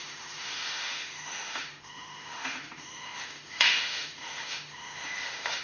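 Scale RC 6x6 crawler truck driving over loose wooden boards: the electric drive whines steadily with gear noise while the tyres and chassis knock and clatter on the planks, the loudest knock about three and a half seconds in.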